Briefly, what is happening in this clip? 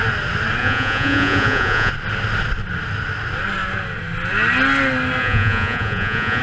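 Racing snowmobile engine, heard on board, revving up and dropping back over and over as it accelerates out of each corner and eases into the next.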